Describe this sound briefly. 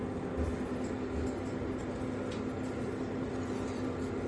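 A steady droning hum over an even rushing noise, with a few faint scrapes of a wooden spatula stirring hot milk in a metal kadai.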